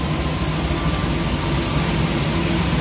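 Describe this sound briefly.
Diesel locomotive approaching slowly with its engine running: a steady low rumble that grows gradually louder as it comes nearer.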